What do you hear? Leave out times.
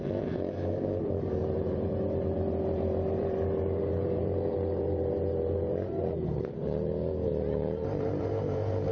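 Motorcycle engine held at high revs through a long burnout, the rear tyre spinning on the pavement, its pitch steady with small wavers.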